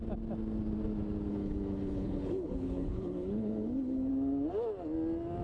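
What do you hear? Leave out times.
Kawasaki Ninja ZX-6R 636 inline-four engine running steadily under way, its pitch stepping down a few times and rising and falling briefly several times as the throttle is blipped.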